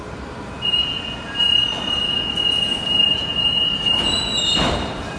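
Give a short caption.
Metro train pulling into an underground platform.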